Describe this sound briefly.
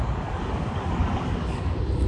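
Steady low outdoor rumble.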